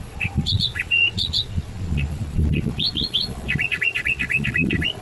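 Small birds chirping and calling, ending in a quick run of about ten short repeated notes, over a gusty low rumble of wind on the microphone.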